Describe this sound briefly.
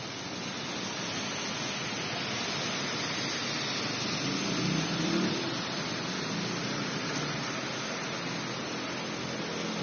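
Steady rain falling on a city street during a thunderstorm.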